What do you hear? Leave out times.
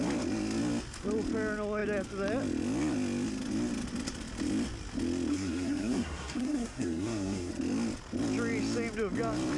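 Off-road dirt bike engine running hard under racing throttle, its note rising and falling as the rider gets on and off the gas, with a few brief let-offs. Heard close-up from the rider's onboard camera.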